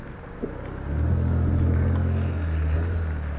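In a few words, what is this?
vehicle engine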